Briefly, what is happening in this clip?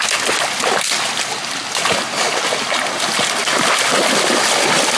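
A Weimaraner wading and splashing through shallow pond water among brush, with scattered sharp splashes and rustles.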